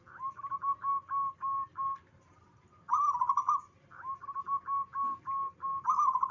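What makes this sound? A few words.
zebra dove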